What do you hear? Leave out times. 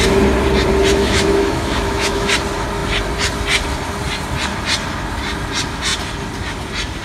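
Steam locomotive chuffing as it pulls away.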